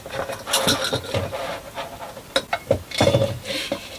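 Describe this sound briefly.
Kitchenware clinking and knocking as containers and utensils are handled at a boat's galley counter.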